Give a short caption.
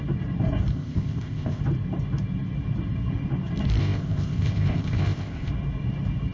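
Steady low rumble of a Queensland Rail Sunlander passenger train rolling along the track, heard from on board.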